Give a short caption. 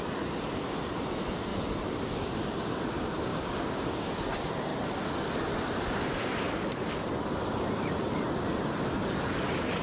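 Ocean surf washing around the shallows with wind buffeting the microphone, a steady rushing noise.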